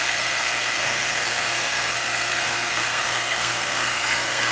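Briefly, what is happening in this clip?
Vacuum pump running steadily, pulling a vacuum on a chamber to degas freshly mixed Alumilite resin.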